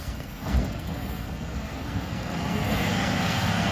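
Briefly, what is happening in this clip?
Automated side-loader recycling truck emptying a curbside cart.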